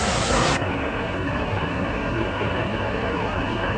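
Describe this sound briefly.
Waterfall on a river in full spate.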